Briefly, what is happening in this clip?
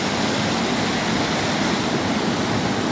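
Small mountain stream cascading over rocks.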